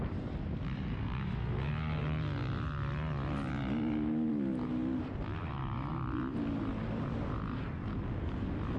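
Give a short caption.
Motocross dirt bike engine running hard under race conditions, its pitch climbing and dropping again and again as the rider revs through the gears, over a steady rush of wind and engine noise.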